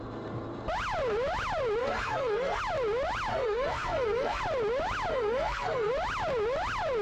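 Police patrol car siren switched on about a second in: a loud, fast wail sweeping down and back up just under twice a second, heard from inside the pursuing car, signalling a fleeing motorcyclist to stop.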